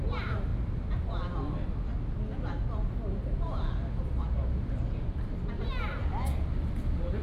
in the Park, A group of old people chatting